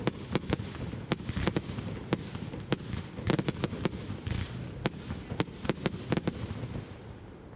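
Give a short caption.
Fireworks display.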